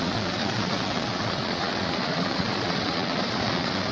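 Steady rushing noise of a muddy flash-flood torrent in heavy rain.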